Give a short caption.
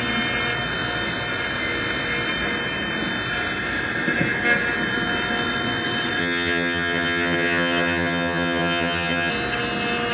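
Desktop 5-axis CNC engraver milling a dental model: the spindle runs at speed while a small end mill cuts the clear plastic blank. Steady whine made of several constant tones, with small irregular cutting ticks.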